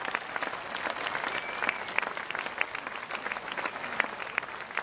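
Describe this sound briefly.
Large audience applauding, a dense, steady patter of many hands clapping.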